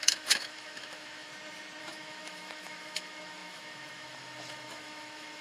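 A few sharp clinks of a small steel plate knocking against a jar as it is lifted out of rust-remover solution, then two lighter ticks of handling, over a steady low hum.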